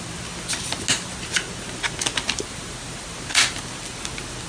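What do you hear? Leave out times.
Scattered clicks and snaps of a clear plastic multi-disc Blu-ray case as its hinged disc trays are flipped and the discs handled.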